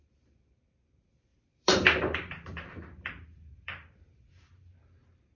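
A nine-ball break on a pool table: the cue ball smashes into the rack about two seconds in, followed by a quick scatter of ball-on-ball and cushion clicks that thin out over the next two seconds. Under the clicks, the balls rumble as they roll across the cloth and settle.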